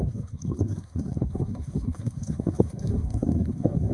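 Hoofbeats of Thoroughbred racehorses under riders on a dirt training track, a rapid, irregular run of thuds as they pass close by.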